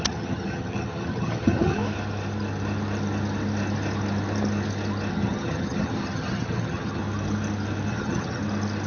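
Aquarium air stone and filter running: steady bubbling, trickling water over a steady low hum. A sharp click comes about a third of a second in, and a brief wavering squeak just under two seconds in.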